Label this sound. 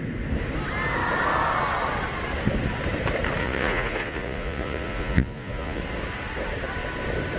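fireworks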